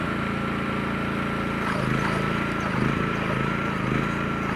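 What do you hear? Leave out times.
A lure-coursing machine's small gasoline engine runs steadily, pulling the lure line across the field. A steady high whine wavers now and then over the engine.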